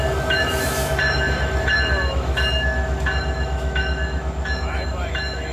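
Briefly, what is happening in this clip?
Alaska Railroad diesel locomotives rolling past at close range as the train pulls away, their engines giving a heavy, pulsing low rumble.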